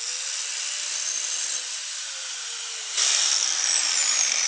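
Angle grinder starting up with a rising whine, then sagging in pitch as it bears on a rusty steel exhaust pipe. It is grinding off the leftover spur of a tack weld. About three seconds in, the grinding hiss gets suddenly louder.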